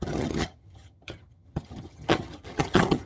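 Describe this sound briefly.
Plastic bags of LEGO parts crinkling and rustling as they are handled, in irregular short rustles and crackles that come and go.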